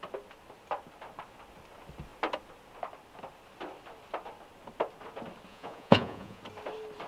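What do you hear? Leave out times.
Raindrops falling from overhanging trees onto the car's roof, heard from inside the small car: separate sharp taps at uneven intervals.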